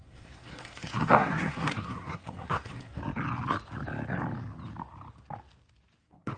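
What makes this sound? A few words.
dog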